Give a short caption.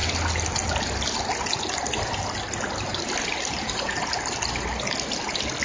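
Small stone fountain running: a single jet of water splashing steadily back into its scalloped stone basin.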